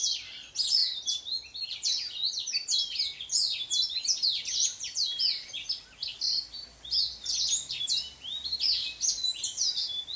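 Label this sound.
house finch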